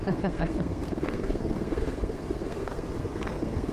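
Footsteps crunching on a gravel path, scattered short crackles over a steady low pulsing hum.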